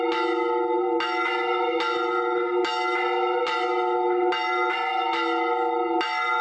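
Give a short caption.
Church bells ringing steadily.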